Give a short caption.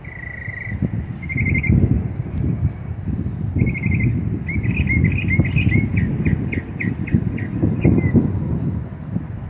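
Small birds chirping over a constant low rumble.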